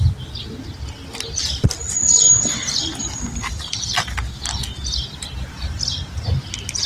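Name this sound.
birds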